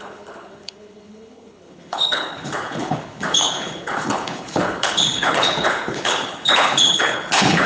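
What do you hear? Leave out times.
Table tennis rally: the ball clicking off the bats and the table, many hits carrying a short high ping. After a quieter lead-in with a single faint tap.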